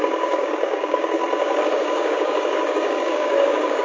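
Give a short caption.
JCB backhoe loader's diesel engine running steadily at work, with a tractor engine idling alongside.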